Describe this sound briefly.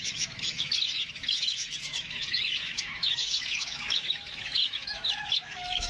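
A flock of caged budgerigars chattering, a dense, unbroken mass of quick chirps and warbles from many birds at once.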